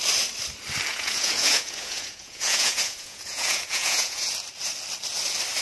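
Dry grass and dead leaves rustling and crackling in irregular bursts as they are pushed aside by hand.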